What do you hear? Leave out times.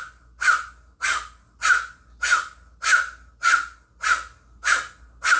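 Kundalini breath of fire done through an O-shaped mouth.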